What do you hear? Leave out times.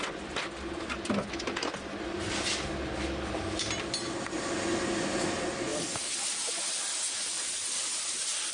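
Handheld plasma cutter cutting sheet steel.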